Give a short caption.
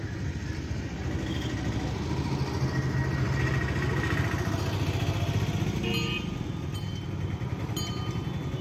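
Road traffic with motorcycle engines running and passing, a steady low engine noise throughout.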